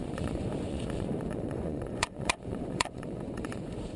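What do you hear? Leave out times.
ATV riding on a snowy track, heard through a camera mounted on the machine: a steady low rumble of engine and tyres, with sharp knocks and clicks scattered throughout.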